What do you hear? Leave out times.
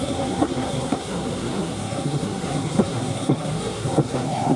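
Train running.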